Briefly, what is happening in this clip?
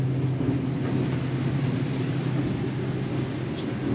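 Running noise inside a moving Beijing–Lhasa passenger train carriage: a steady low rumble and hum, with a few faint clicks.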